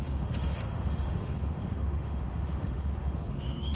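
Spinning reel on a feeder rod being wound in as a small roach is played, a few faint clicks in the first second over a steady low rumble. A thin high whistle near the end.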